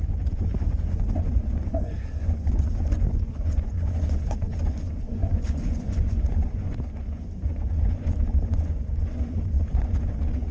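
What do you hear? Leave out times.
Mountain bike riding fast down a dirt trail: a heavy, steady rumble of wind buffeting the microphone, with constant rattling and clattering from the bike and tyres over the rough ground.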